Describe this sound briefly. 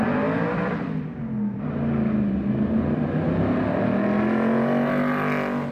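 Cobra roadster's V8 engine accelerating hard, revs climbing.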